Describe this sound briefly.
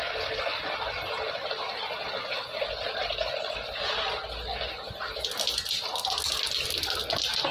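Water running steadily out of a disconnected tube of an RO water purifier as its antiscalant filter is flushed.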